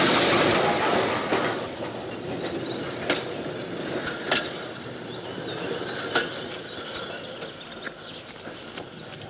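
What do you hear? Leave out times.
Electric street tram running on rails.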